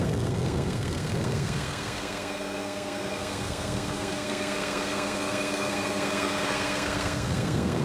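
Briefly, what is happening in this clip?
Tour helicopter in flight, its engine and rotor noise heard from inside the cabin as a loud, steady rush.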